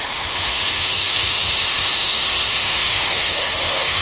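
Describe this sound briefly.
Liver and kidneys frying in a steel pan in their own juices, a steady sizzle and bubbling hiss.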